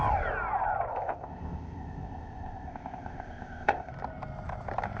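DJI Phantom quadcopter motors and propellers spinning down in a falling whine, then running on at a lower steady hum while the drone is held in hand. A sharp knock comes about four seconds in, with more handling clicks near the end.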